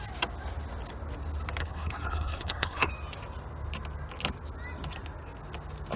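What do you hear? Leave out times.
Irregular sharp metallic clicks and clinks of hand tools and a hose clamp while the upper radiator hose is pushed on and clamped in a car's engine bay, over a steady low hum.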